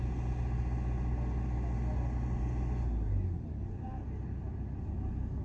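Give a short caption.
Chairlift running: a steady low mechanical hum from the haul rope and lift machinery.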